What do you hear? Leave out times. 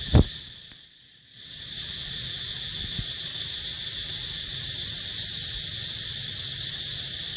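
Steady, high-pitched insect chorus droning without a break.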